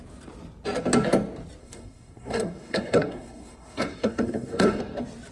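Hand tools clicking and clinking on metal fittings under a truck frame, in short bursts with pauses between them, as air-tank lines are fitted and tightened.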